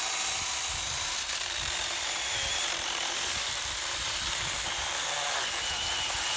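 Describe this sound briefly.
O-CONN 24V cordless mini chainsaw with a 4-inch bar running under load while cutting through an old pine log just over 4 inches thick. The electric motor and chain start suddenly and run steadily, with a high whine that wavers in pitch as the chain works through the wood.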